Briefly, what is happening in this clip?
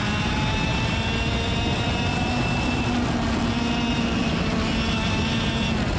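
Single-speed IAME KA100 two-stroke kart engine at race pace, heard onboard: its pitch climbs steadily down each straight and drops away as the driver lifts for the corners, several times over.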